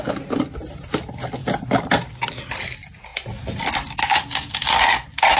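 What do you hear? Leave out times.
Comandante C40 Mk4 hand coffee grinder with steel Nitro Blade conical burrs grinding coffee beans at a fine four-click setting.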